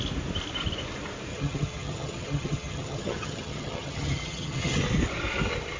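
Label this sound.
ladle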